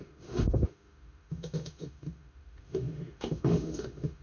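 Plastic bottles being picked up and laid down on a tabletop: a few dull knocks, the loudest about three and a half seconds in, with lighter taps and rattles between.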